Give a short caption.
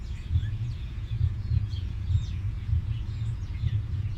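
Small birds chirping faintly in the background over a low, uneven rumble.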